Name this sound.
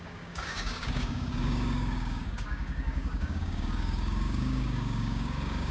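motorcycle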